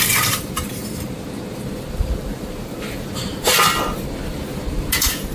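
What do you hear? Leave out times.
Long metal fire tool scraping and clanking against the metal trays and hot stones of a wood-fired brick pit.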